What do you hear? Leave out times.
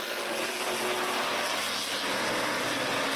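A pack of stock race cars running at speed, several engines at once, their notes rising and falling as the cars pass and work through the turns.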